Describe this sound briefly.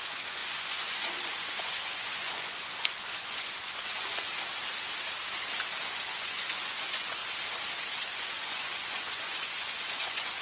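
Steady rain falling on a garden pond, a dense even hiss of drops hitting the water.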